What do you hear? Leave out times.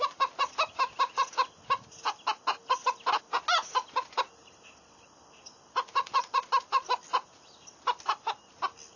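Chickens clucking in rapid runs of short, evenly repeated clucks.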